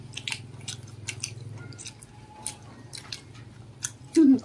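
Scattered crisp clicks and crunches of people eating crunchy battered fried food by hand. A steady low hum runs underneath, and a short loud voice-like sound comes about four and a half seconds in.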